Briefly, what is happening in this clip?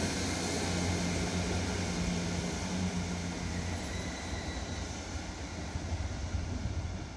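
Great Western Railway Class 158 diesel multiple unit running past and pulling away.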